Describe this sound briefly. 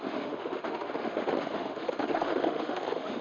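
Plastic Stingray sledge sliding down a packed-snow and icy lane.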